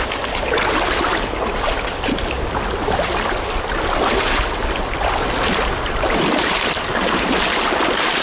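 Bare feet wading through a shallow, stony river, splashing with each step about once a second over the steady rush of the flowing water.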